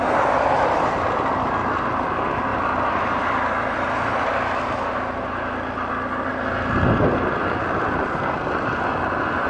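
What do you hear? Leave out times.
Freight train rolling past: a steady rumble of cars and wheels.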